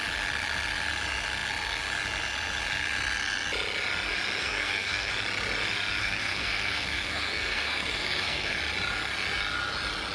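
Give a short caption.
Electric eccentric (dual-action) polishing machine running against a scooter's painted bodywork: a steady, high whine that shifts slightly in pitch a couple of times.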